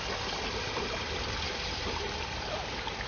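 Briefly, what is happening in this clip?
Water splashing and churning as a radio-controlled scale crawler truck drives through a shallow creek, growing a little louder as it comes closer.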